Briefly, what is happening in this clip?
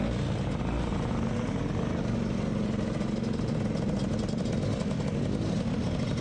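Several motor scooters riding slowly past one after another, their small engines running steadily at low speed. Crowd voices are mixed in.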